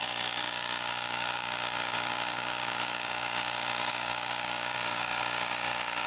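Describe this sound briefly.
Compact cordless electric tyre inflator running steadily, a continuous buzzing hum with a hiss above it, as it pumps an e-bike tyre up from about 3 bar toward the 4 bar it is set to.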